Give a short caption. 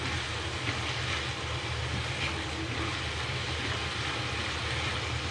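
Chopped tomatoes and greens frying in a pan, a steady sizzle with a few faint scrapes and taps of a spatula stirring them, over a steady low hum.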